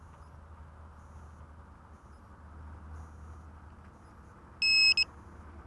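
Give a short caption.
Two quick high beeps.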